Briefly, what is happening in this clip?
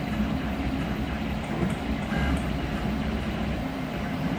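Home-built CoreXY 3D printer running a print: stepper motors whirring as the print head moves, over the steady hum of the hot-end and part-cooling fans. Short higher-pitched motor tones come and go a few times.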